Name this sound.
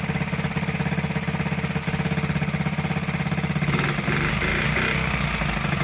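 motorcycle engine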